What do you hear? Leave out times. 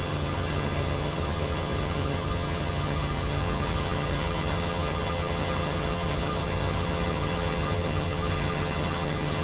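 Steady electrical hum with a buzz of fixed higher tones above it, unchanging throughout.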